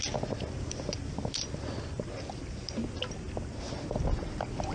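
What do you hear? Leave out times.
Handling noise close to a body-worn camera: irregular clicks and brief rustles of a jacket sleeve and a spinning rod being handled.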